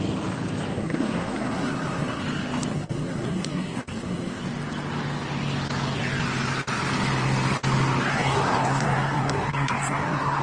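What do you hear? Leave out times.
An engine running steadily with a low hum, with rustling from the phone being handled, cut by a few brief dropouts.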